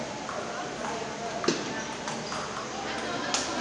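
Table tennis ball clicking off the paddles and table during a rally: a few sharp, separate taps, the loudest near the end, over a murmur of voices in the hall.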